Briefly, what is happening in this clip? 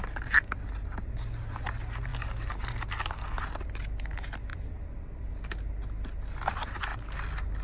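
Plastic wrappers and paper packets of a travel welcome kit crinkling, rustling and scraping as they are handled, over a steady low hum.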